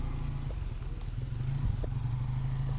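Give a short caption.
Small engine of a homemade all-wheel-drive motorcycle being kick-started after the bike was drowned in water: a few sputtering strokes.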